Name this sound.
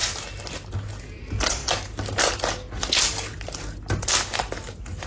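slime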